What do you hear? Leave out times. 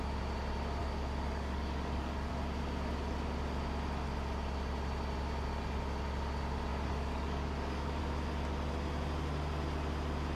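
Semi truck's diesel engine idling steadily at close range.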